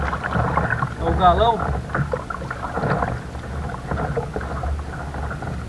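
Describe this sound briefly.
Paddling a Caiman 100 sit-on-top kayak: double-bladed paddle strokes dipping into the sea, with water splashing and slapping against the hull as an irregular run of splashes and knocks.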